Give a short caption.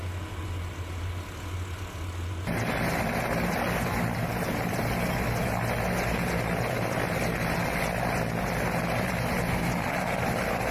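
Several helicopters flying over with a steady rotor and engine noise.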